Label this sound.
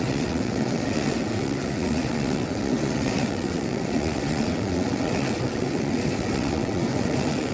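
freight train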